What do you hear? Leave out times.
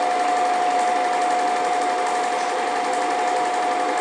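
Film projector running: a steady mechanical whir with a constant humming tone that does not change.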